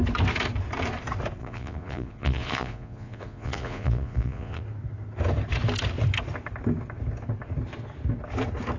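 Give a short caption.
Gloved hands handling wiring and small metal fittings in an RV transfer switch box: irregular clicks, small metallic clinks and rustling.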